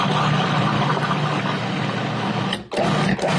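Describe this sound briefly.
Cuisinart food processor pulsed to purée guacamole ingredients: the motor starts and stops in short bursts of whirring.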